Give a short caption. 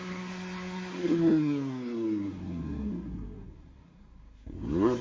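A cold Mazda ND Miata four-cylinder engine exhausting through a Goodwin Racing RS Super Street single-tip exhaust with no baffle. The engine is held at steady revs that step up several times.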